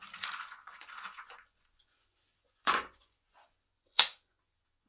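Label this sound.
casting flask quench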